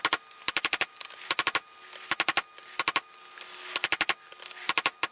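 Hammer tapping on a steel bearing to drive a new rear wheel bearing into a Honda CBR1000F's hub, with the old bearing used as a drift. The taps come in quick runs of four or five, a run every half second to a second, with a faint ring after them.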